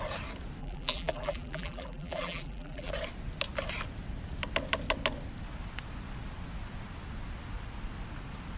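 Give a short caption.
Metal utensil clinking against a metal cooking pot.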